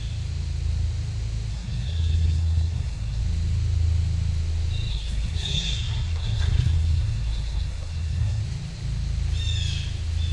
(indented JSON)
{
  "title": "Lower Alloways Creek, NJ, USA - tindall island",
  "date": "2009-05-19 02:00:00",
  "description": "Natural preserve road through forest and, eventually, marshland. Quiet roadside recording builds to an encounter.",
  "latitude": "39.40",
  "longitude": "-75.40",
  "altitude": "7",
  "timezone": "America/New_York"
}